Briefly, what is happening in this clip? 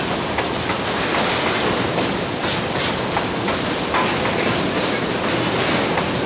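Metre-gauge freight train of covered hopper wagons rolling past: steel wheels clattering over the rail joints in a steady, loud rumble, with now and then a faint brief wheel squeal.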